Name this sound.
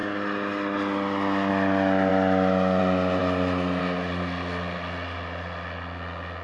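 propeller airplane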